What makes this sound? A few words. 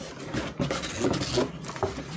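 packing paper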